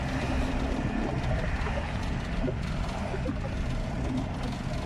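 Steady road and engine noise of a moving car, heard from inside the cabin, a continuous low rumble with tyre hiss.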